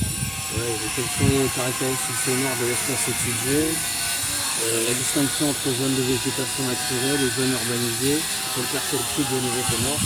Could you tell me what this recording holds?
Soundscapes > Urban
bruit de bricolage
sound of circular saw and urban building
saw, tool